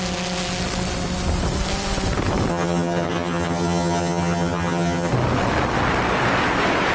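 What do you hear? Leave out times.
Quadcopter drone's motors and propellers buzzing steadily, with a slightly wavering pitch.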